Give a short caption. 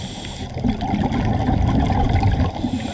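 Scuba diver breathing through a regulator underwater: a hiss on each inhale.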